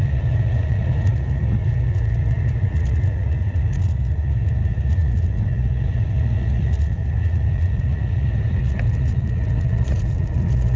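Wind buffeting the microphone of a GoPro action camera mounted on a moving road bike's handlebars: a loud, steady rumble, with road and tyre noise and faint scattered ticks.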